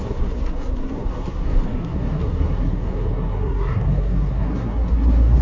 in the bus from Horni Pocernice to Cerny Most
bus ride in almost empty bus